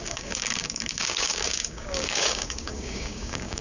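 Irregular crinkling and rustling handling sounds, with a louder rustle about two and a half seconds in.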